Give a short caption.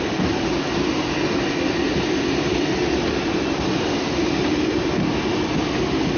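Jet airliner running on the ground on an airport apron: a steady rumble and hum with faint steady high tones. A few faint knocks.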